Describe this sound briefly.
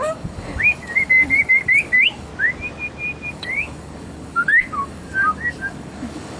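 Red-and-green lory whistling and chirping.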